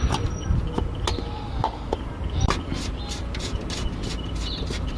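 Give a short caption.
Sharp plastic clicks and knocks as a new paper oil filter cartridge is pushed into its plastic cap and the filter housing is handled back into place on the engine.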